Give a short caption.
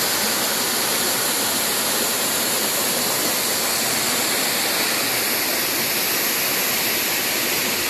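A small waterfall rushing steadily as it falls down a rock face and splashes into a pool.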